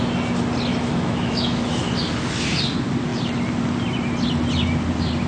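Small birds chirping, with short high chirps repeating every second or so, over a steady low hum.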